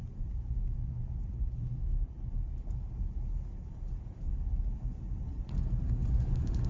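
Steady low rumble of a car driving, heard from inside the cabin, with engine and tyre noise and a few faint ticks about five and a half seconds in.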